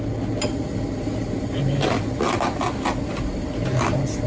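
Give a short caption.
Dishes and cutlery clinking and knocking as they are handled on a counter.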